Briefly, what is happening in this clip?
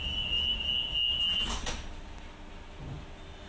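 Renfe Class 447 electric commuter train.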